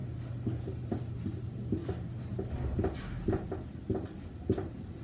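Dry-erase marker writing on a whiteboard: a faint, uneven run of short strokes, over a faint steady low hum.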